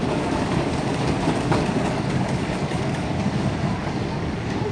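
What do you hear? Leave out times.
Roller coaster train rumbling steadily along its wooden track.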